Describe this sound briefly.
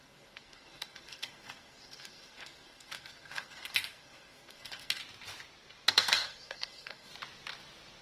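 Plastic toys clicking, knocking and rattling as a cocker spaniel puppy digs through a plastic basket of toys: irregular clatter.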